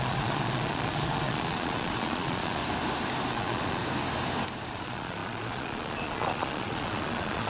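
Steady rush of water pouring over small stepped stone cascades, becoming quieter and duller about four and a half seconds in.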